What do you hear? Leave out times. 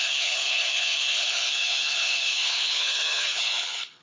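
Electric power tool working metal in a fabrication shop.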